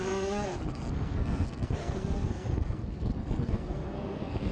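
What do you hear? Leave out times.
Dirt bike engine under race throttle, its pitch climbing and dropping repeatedly as the rider opens and shuts the throttle through the gears, with wind rushing over the on-board microphone and a few knocks from the bike hitting bumps.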